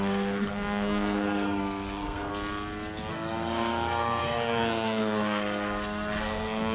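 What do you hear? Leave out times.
DA-60 single-cylinder two-stroke gasoline engine and propeller of a large radio-controlled aerobatic Slick plane in flight. Its pitch rises and falls repeatedly as the throttle is worked through 3D manoeuvres.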